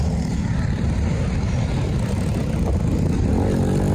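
Motorbike riding along with its engine running and wind buffeting the microphone, a loud, dense rumble. About three and a half seconds in, an engine note rises in pitch as it speeds up.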